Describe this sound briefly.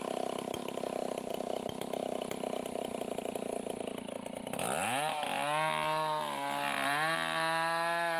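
Two-stroke chainsaw cutting into a felled log at high revs, engine note holding under load.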